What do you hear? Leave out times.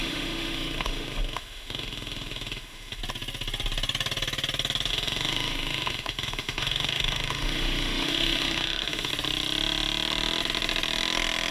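Dirt bike built on a Yamaha Jupiter four-stroke single-cylinder engine, ridden on a trail through its open exhaust, the engine note rising and falling as the throttle opens and closes.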